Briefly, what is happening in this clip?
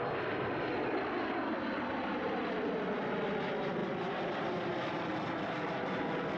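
Kawasaki C-1 transport's twin JT8D turbofan engines at takeoff climb power as it passes overhead: a loud, steady jet roar with a slow sweeping, phasing tone.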